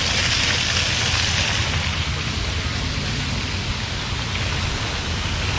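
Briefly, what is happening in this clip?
Water running over an artificial rock waterfall and along a stream: a steady rushing hiss.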